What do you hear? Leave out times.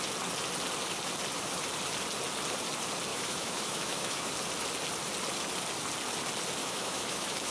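Heavy rain falling steadily in an even hiss of drops, with no thunder.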